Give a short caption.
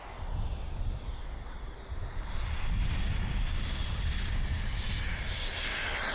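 The 90 mm WeMoTec Midi Evo electric ducted fan of a Sebart mini Avanti S model jet, driven by a HET 700-75 motor, whining in flight.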